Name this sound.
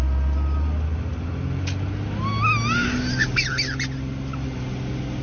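diesel truck engine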